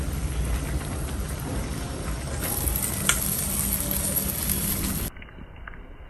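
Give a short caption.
Gas stove burner running under a pot of soup at a hard boil, with a spoon tapping a steel bowl a few times.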